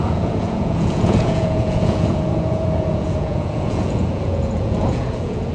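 Inside a moving double-decker bus: steady engine drone, road noise and rattles, with a thin whine that rises out of the noise for a couple of seconds in the middle.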